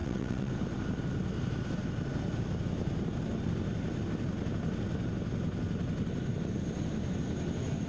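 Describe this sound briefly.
Helicopter running at close range.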